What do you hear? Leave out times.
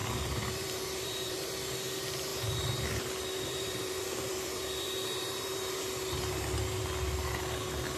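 Electric hand mixer running steadily, its beaters churning cake batter in a plastic bowl.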